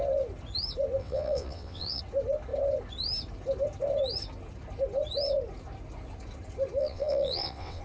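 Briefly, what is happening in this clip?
Birds calling without a break.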